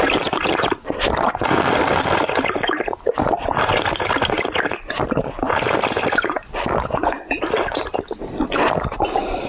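A person slurping and sucking a drink from a glass cup, close to the microphone, in several long noisy pulls with short breaks between them.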